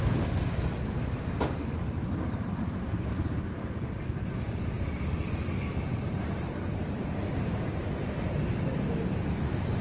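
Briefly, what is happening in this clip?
Steady road traffic: cars and motorcycles passing on a busy road, with a few brief clicks.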